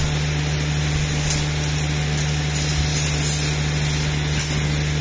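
Steady low hum of machinery running, with a few faint, light scratches of a line being marked along a steel rule on a steel plate.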